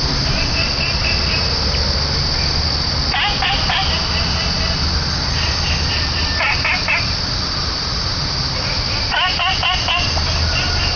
青蛙ㄚ 婆的家, Taomi Ln., Puli Township - in the bush
Frogs chirping, Insects called, Small ecological pool, Birds singing
Puli Township, 桃米巷11-3號, 12 August 2015, ~05:00